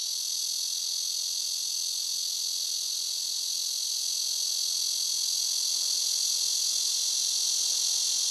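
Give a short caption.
A dense chorus of cicadas buzzing in the trees: a loud, steady, shrill drone with no break.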